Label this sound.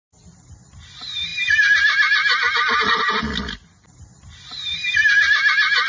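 horse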